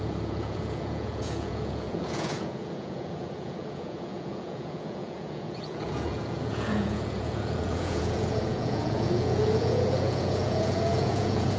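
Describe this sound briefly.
Cabin sound of a 2021 New Flyer XDE40 Xcelsior hybrid bus driving.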